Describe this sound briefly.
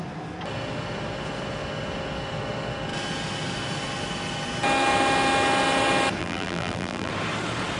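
Steady engine and machinery noise from a ship and boats, with a drone of several steady tones.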